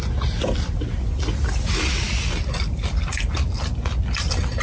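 A person chewing a crisp deep-fried spring roll, with small crunches at irregular intervals.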